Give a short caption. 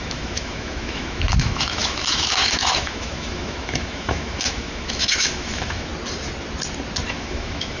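Trading cards being slid into clear plastic card sleeves: scattered light plastic clicks and rustles.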